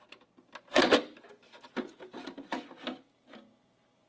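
Plastic case of a Verizon CR200A 5G gateway being shaken and slid off its black internal chassis. A sharp double knock comes about a second in, then a run of plastic rattles and scrapes that stops shortly before the end.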